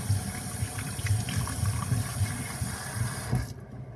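Kitchen faucet running water into a sink, with a few light clicks and knocks, then shut off with a knock about three and a half seconds in.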